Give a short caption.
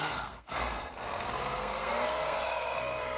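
Cordless drill spinning a hole saw in reverse against vinyl siding. The motor's whine shifts up and down in pitch as the trigger and load change.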